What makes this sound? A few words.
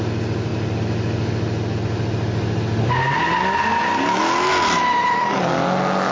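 race car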